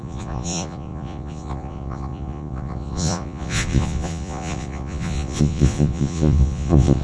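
Dog's mouth clicking and smacking: a quick run of soft clicks about five and a half to six and a half seconds in, over a steady low hum.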